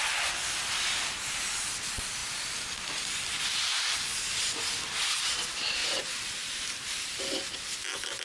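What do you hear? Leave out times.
Cotton pad in a gloved hand rubbing finish into a wooden axe handle: soft, repeated swishing strokes.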